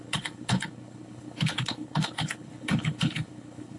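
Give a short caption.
Computer keyboard being typed on, faint, in short irregular runs of keystrokes with pauses between them.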